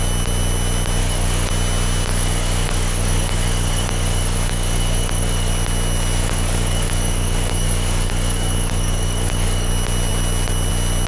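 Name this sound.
aircraft engine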